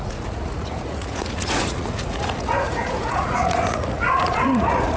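Small dogs whining faintly in short high calls, more of them in the second half, with a single click about one and a half seconds in.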